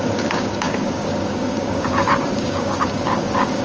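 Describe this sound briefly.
Onions, green peppers and sausage slices frying in oil in a pan: a steady sizzle.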